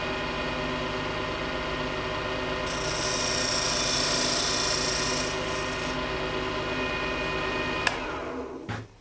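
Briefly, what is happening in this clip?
Wood lathe motor running with a steady hum while a hand-held turning tool cuts into a spinning hardwood duck-call blank.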